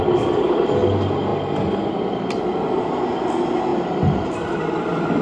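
Radio-controlled model trucks running on an indoor track: a steady engine-like hum with low held tones that come and go, and a single low thump about three and a half seconds in.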